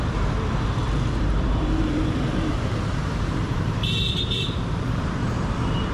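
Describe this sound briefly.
Steady rumble of wind and road traffic while riding, picked up on a helmet microphone.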